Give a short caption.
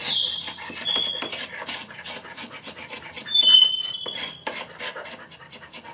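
Hand paint scraper scraping old green paint off a wooden table in many faint short strokes. Over it, a steady faint high whine and several short high chirps.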